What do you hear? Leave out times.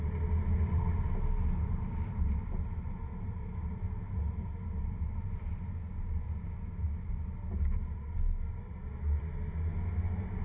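BMW driving slowly on asphalt, heard from a low bumper-mounted camera: a steady low rumble of tyre and wind noise on the microphone, with the engine's hum rising and falling faintly.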